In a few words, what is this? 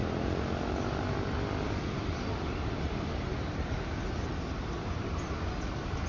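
rooster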